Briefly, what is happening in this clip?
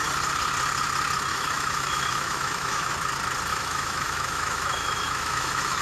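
Diesel engine of a decorated Japanese cab-over truck running steadily at idle.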